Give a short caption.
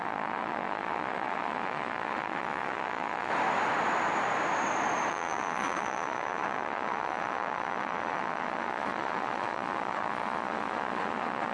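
Ilyushin Il-62M airliner taxiing, its four Soloviev D-30KU turbofans running with a steady jet noise.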